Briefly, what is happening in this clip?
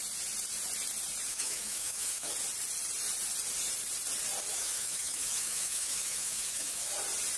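Small dried fish sizzling steadily as they fry in hot oil in a metal kadai, with a few soft scrapes as they are stirred around the pan.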